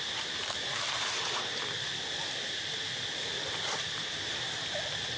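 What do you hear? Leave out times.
Baby long-tailed macaque giving scattered short squeaks.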